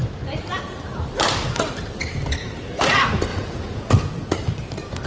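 Badminton rackets striking a shuttlecock in a doubles rally: about five sharp hits at uneven gaps, with short squeaks of shoes on the court.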